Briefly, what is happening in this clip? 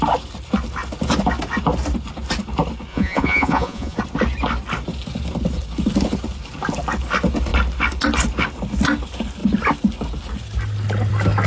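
Domestic ducks quacking and chattering in a long run of short calls.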